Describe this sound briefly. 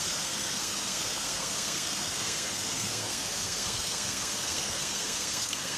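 A steady, unchanging rushing hiss.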